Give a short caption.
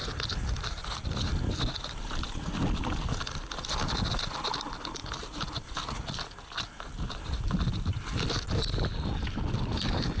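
Mountain bike clattering and rattling at speed over a rough, wet dirt trail, with constant sharp knocks from the wheels and frame over a heavy rumble of wind on the camera microphone.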